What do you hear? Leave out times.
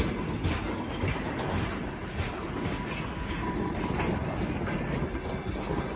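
The tail end of a freight train of covered boxcars rolling past, with a steady rumble of steel wheels on rail and scattered knocks of wheels over rail joints.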